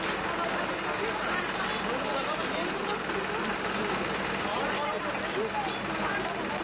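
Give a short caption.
Many voices talking and calling at once, over the steady hum of an idling vehicle engine.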